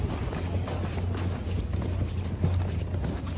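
Footsteps crunching on packed snow: a run of irregular short crunches over a steady low rumble.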